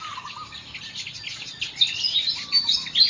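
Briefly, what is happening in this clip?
Several birds chirping and singing together, with many quick high chirps and falling whistles.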